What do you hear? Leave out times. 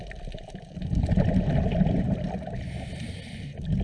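Scuba diver's exhaled bubbles from the regulator, heard underwater.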